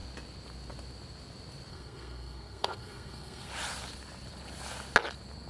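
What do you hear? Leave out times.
Insects chirring steadily at a high pitch.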